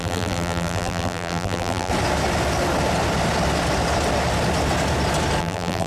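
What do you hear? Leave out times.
Turbocharged diesel pulling truck of the 2.6 class running hard with turbo whistle.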